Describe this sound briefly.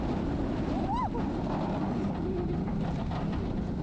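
B&M inverted roller coaster train climbing the lift hill with a steady mechanical rumble.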